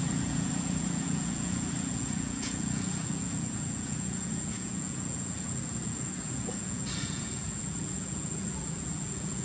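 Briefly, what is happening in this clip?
A motor vehicle passing by.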